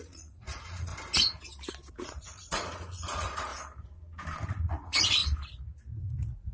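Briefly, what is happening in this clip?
Lovebirds chirping in high-pitched bursts.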